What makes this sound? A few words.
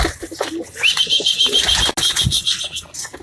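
whistle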